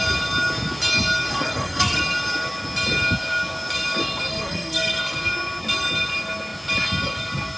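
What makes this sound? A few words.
locomotive bell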